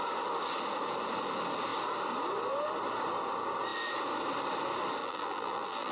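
Plasser & Theurer 09-4X continuous-action tamping machine at work: a loud, steady din of its tamping units vibrating and driving into the ballast, with the machine's running gear and power plant. A brief rising whine comes about two seconds in.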